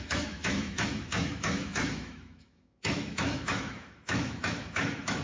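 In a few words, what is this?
mallet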